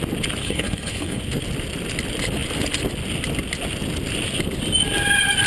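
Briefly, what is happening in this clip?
Mountain bike rolling fast down a rough dirt trail: continuous rattling and rumble of the tyres and frame, with wind on the handlebar-mounted camera.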